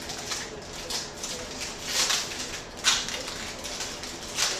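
Foil booster-pack wrappers crinkling and trading cards being handled, in short irregular rustles, the sharpest about three seconds in.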